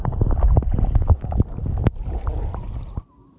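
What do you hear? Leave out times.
Lake water sloshing and gurgling right at the camera as it bobs at the surface just after a water-slide splashdown.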